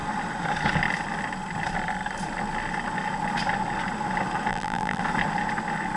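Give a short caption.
Off-road vehicle's engine running at a steady pitch as it drives a rough dirt trail, with a few knocks and rattles from the ride over bumps.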